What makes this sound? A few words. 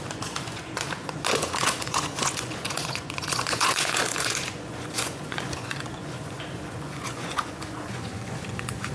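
packaging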